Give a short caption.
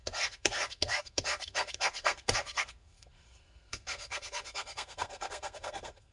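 A thin flat spatula scraping rubbing-alcohol-softened battery adhesive residue out of a MacBook Pro's case. It comes in runs of quick, repeated scraping strokes separated by short pauses.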